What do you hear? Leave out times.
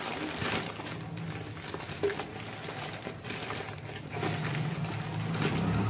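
Plastic courier mailer bag rustling and crinkling as it is torn open by hand and a box is pulled out.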